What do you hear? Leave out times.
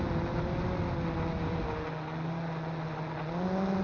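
Walkera QR X350 Pro quadcopter's brushless motors and propellers buzzing in flight, heard close up from the camera it carries.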